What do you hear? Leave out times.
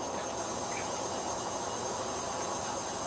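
Steady background hiss with a faint, constant high-pitched whine over it; no distinct events stand out.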